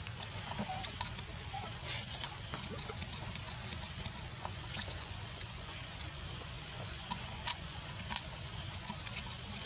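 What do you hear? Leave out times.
Outdoor ambience: a steady low rumble with a thin, unbroken high-pitched whine over it, and a few faint sharp clicks scattered through.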